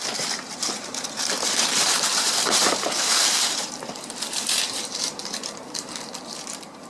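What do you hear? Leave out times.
Paper wrapping of a package crinkling and rustling as it is handled and unwrapped by hand.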